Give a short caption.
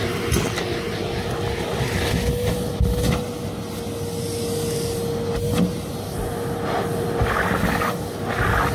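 Numatic 'Hetty' cylinder vacuum cleaner running steadily with a constant motor whine, with scattered knocks and clicks along the way.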